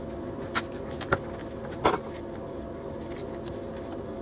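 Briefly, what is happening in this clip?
Small objects being handled and set down on a tabletop: scattered light clicks and taps, a dozen or so, over a steady low hum.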